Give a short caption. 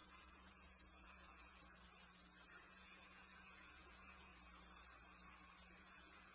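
Crickets chirping in a fast, even pulsing rhythm.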